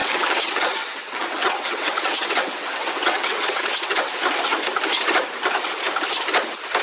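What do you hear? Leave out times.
Factory assembly-line din: a steady clattering noise dense with sharp, irregular clicks and knocks from machinery and parts being handled.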